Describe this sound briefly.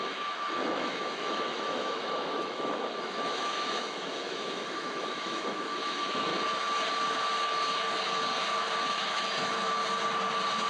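Airbus A321neo's twin Pratt & Whitney PW1100G geared turbofans at taxi power: a steady whine over a jet rush, growing louder as the airliner taxis toward the listener.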